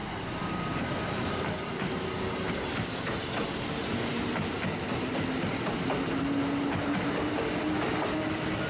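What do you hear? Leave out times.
Kintetsu electric train pulling out of the station and accelerating past. The motor whine rises steadily in pitch and the wheels clack irregularly over rail joints.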